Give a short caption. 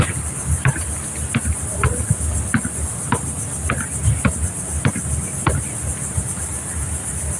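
A basketball dribbled on a concrete court.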